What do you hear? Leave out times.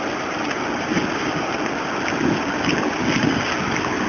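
Steady rushing wind noise on the microphone, with low rumbling swells and a few faint knocks.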